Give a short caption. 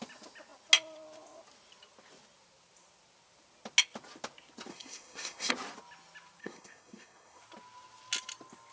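Chickens clucking in short, scattered calls, mixed with sharp metal clinks and knocks from a power window regulator and motor being handled against the door frame.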